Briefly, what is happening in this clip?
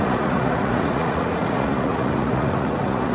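New Jersey Transit commuter train running along the tracks, its rumble slowly fading.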